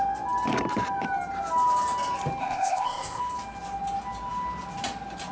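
Two-tone hi-lo siren of a passing ambulance, heard from outside, steadily alternating between a higher and a lower note about every half second. A few sharp clatters sound over it, about a second in and near the end.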